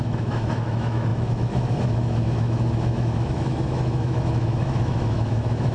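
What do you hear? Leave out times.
Dirt-track stock car engine running hard under race load, heard from onboard the car.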